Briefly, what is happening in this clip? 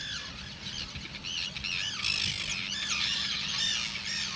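A breeding colony of Arctic terns calling.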